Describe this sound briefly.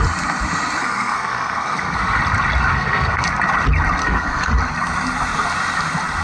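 Underwater sound on a scuba dive: a steady wash of water noise.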